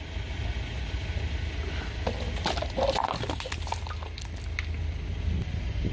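A Volkswagen car's engine running low and steady as its tyre rolls over a row of plastic Play-Doh tubs. The tubs crack and snap in a quick cluster about two and a half seconds in, with a few more snaps a little later.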